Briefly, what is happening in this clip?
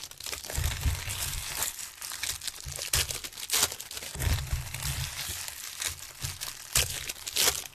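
Foil wrappers of baseball card packs crinkling and tearing as the packs are ripped open and the cards handled.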